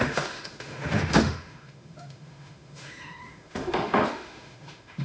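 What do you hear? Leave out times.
Australian shepherd whining at the front door, mixed with the clicks and thunks of the door's lock and knob being worked and the door pulled open.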